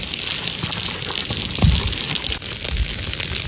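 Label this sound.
grass fire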